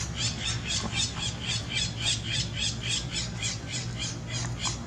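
A rapid, even series of short high-pitched animal calls, about four a second, that stops near the end.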